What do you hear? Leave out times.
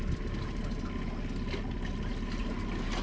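A boat's outboard motor running steadily, a low rumble with a faint steady whine above it and a few faint ticks.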